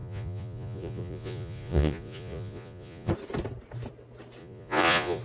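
A leather belt and belt bag with metal buckle hardware being handled: a few light clicks and knocks, then a louder brief rattle of the hardware about four and a half seconds in, over a low steady hum.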